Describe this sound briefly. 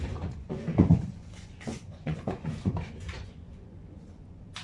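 Irregular handling noises on a work table: light knocks, taps and rustles of objects being picked up and set down.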